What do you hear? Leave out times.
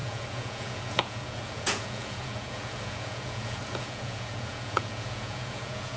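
A kitchen knife blade tapping a plastic cutting board as it slices through cooked meat, liver and sundae.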